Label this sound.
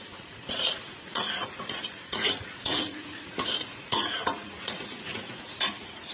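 spoon in wok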